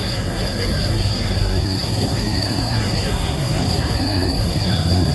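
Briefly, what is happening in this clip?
Steady, high-pitched drone of an insect chorus.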